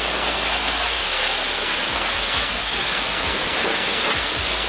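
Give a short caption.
Pressure washer spraying a jet of water onto a car's painted bumper and quarter panel: a steady, loud hiss of spray.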